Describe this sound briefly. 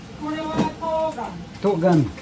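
Two short stretches of a person's voice.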